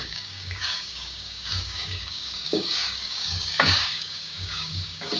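Wooden spoon stirring and scraping omena (small dried fish) mixed with onion and tomato paste in an aluminium pot, in irregular strokes roughly a second apart.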